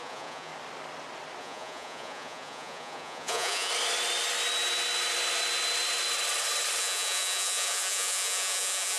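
Chop saw with a toothed blade starting up about three seconds in, its motor whine rising quickly to a steady high pitch under loud running noise as it cuts 1/8-inch aluminum flat bar. Before that there is only a low steady hiss.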